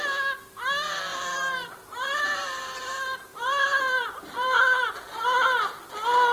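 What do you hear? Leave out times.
Newborn baby crying.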